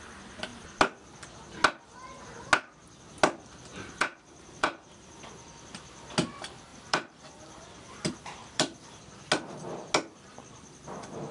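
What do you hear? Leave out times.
Cleaver chopping raw pork into mince on a thick round wooden chopping board.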